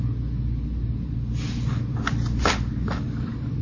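Handling noise of plastic N-scale model train cars being moved by hand on a cardboard box insert: a brief soft rustle and a few small clicks, the sharpest a little under three seconds in, over a low steady hum.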